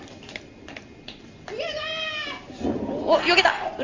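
Two drawn-out, high-pitched vocal cries with sliding pitch, about two seconds and three and a half seconds in, the second louder, after a few faint knocks.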